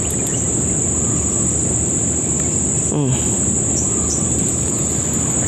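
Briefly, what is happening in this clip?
Insects shrilling in a steady, high-pitched chorus.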